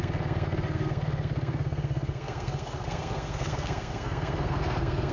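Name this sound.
vehicle engine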